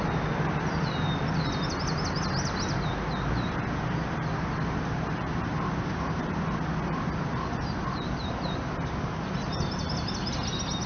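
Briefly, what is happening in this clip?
Birds calling over a steady low background hum.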